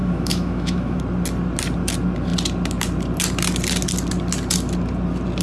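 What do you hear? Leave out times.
Crinkling and crackling of the printed wrapper layer being peeled and torn off a Make It Mini Lifestyle toy capsule ball.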